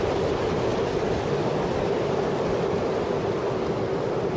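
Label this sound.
wind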